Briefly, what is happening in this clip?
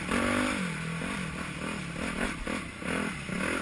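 Yamaha YZ250F's single-cylinder four-stroke engine revving up and falling off again and again as the bike is ridden hard along a rough trail, with clatter and knocks from the bike over the bumps.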